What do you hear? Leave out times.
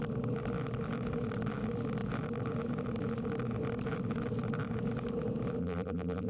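Steady wind rush and road noise from a racing bicycle at speed, with a constant low hum underneath.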